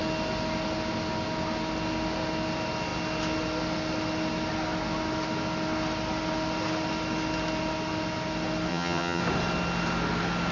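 Steady mechanical drone of a running engine, with several held tones over an even rushing noise; the tones shift about nine seconds in.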